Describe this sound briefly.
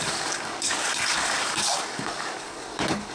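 Vegetables and sauce sizzling steadily in a pan over a low flame, with a cooking utensil now and then scraping and clicking against the pan.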